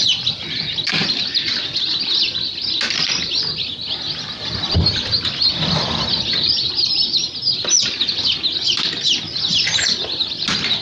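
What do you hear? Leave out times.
Many newly hatched chicken chicks peeping without pause, a dense chorus of short high peeps, with a few sharp knocks now and then.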